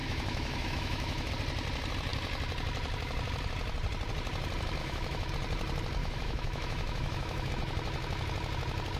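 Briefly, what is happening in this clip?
An engine running steadily: a continuous low rumble with a constant hum.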